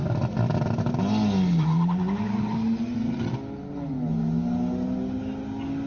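Car engine pulling hard under acceleration, its pitch climbing steadily and dropping sharply twice, about one and three and a half seconds in, as it shifts up through the gears.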